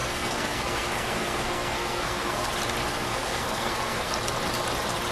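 Steady rushing background noise with a low steady hum underneath, even in level throughout, with no distinct knocks or clinks standing out.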